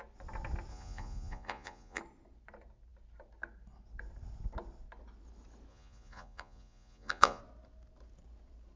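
Scattered small clicks, taps and rustling handling noise as the two halves of a vertical multi-stage pump's shaft coupling are fitted around the motor and pump shafts by hand, with one sharp click just before seven and a half seconds in as the loudest.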